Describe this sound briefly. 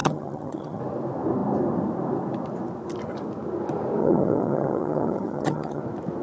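Screwdriver clicking and scraping against the plastic door-handle trim of a Honda Odyssey's door panel while its screws are worked out: a handful of sharp clicks scattered over a steady low background rumble.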